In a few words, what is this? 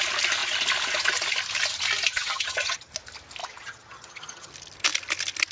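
water splashing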